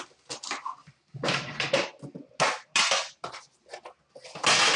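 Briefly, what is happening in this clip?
A 2011-12 Upper Deck The Cup hockey card tin being cut open with a pocket knife and handled: a quick, irregular run of sharp clicks, taps and scrapes of metal and packaging close up.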